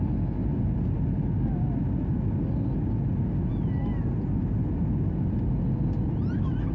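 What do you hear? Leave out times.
Steady low rumble of a Boeing 737-900ER's cabin on approach: engine and airflow noise heard from a window seat over the wing.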